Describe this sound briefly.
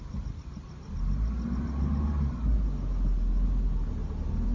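Car driving on a road, heard from inside the cabin.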